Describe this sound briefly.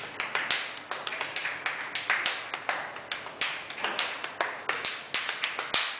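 Percussive hand massage (tapotement): the therapist's fists and hands strike rapidly on a client's body, making a string of sharp slaps and taps like hand-drumming.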